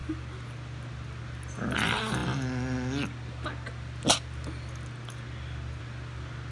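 Small dog growling in play while mouthing at a hand: one rough growl about two seconds in, followed by a single sharp click, over a steady low hum.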